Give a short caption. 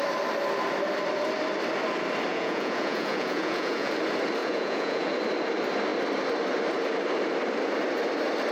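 Renfe Series 450 double-deck electric commuter train pulling out and running past, a steady loud rumble of wheels on the rails.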